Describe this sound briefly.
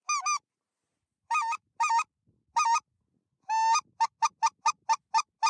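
Goose honks.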